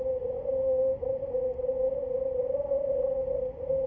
Waterharp installation Kaunas, Lithuania
Recorded during the 'Environmental Sound Installation' workshop in Kaunas
13 April